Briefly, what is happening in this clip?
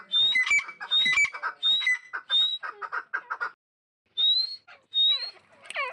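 Female grey francolin calling.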